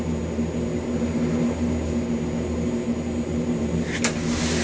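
Steady low motor hum filling the small tiled room. About four seconds in there is a single click, followed by a brief soft hiss.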